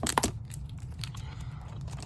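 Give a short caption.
Hands working a plastic Blu-ray case open, fingernails picking at its top edge: scattered sharp plastic clicks and taps.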